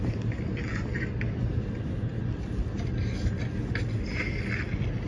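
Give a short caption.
Fabric pillowcases rustling and rubbing in irregular short scratches as hands handle them, over a steady low hum.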